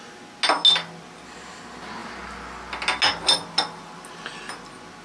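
Steel parallel strips clinking against the jaws of a milling-machine vise as they are set in place: two sharp metallic clinks about half a second in, then a quick run of four or five lighter clinks around two and a half seconds in.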